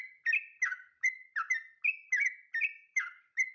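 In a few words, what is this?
bulbul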